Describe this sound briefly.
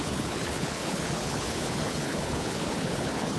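Sea surf breaking and washing over a flat sandy beach: a steady, even rush of water noise.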